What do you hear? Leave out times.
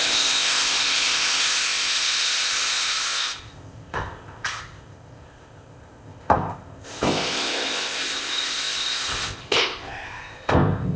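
Cordless drill driving screws into a wooden 2x6 brace.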